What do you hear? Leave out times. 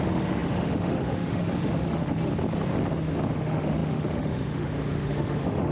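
2017 Harley-Davidson Road Glide Special's Milwaukee-Eight V-twin running at cruising speed, with wind rushing over the microphone.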